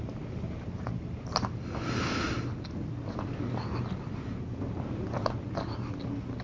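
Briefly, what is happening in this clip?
A cat lapping white liquid from a plastic tub: faint, irregular small wet clicks of its tongue and mouth.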